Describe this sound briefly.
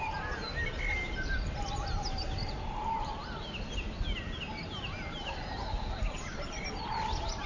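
Forest bird chorus: many birds chirping and singing at once, with some lower, sliding whistled calls among them.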